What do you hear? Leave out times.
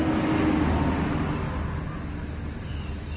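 Motor vehicles passing on the road.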